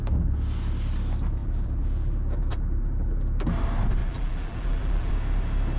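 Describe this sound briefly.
Electric sunroof motor of a 2019 Subaru Forester running, worked from the overhead console switch. It sounds over the low cabin rumble of the car rolling slowly on a rough dirt track, with a few clicks and knocks from the uneven ground.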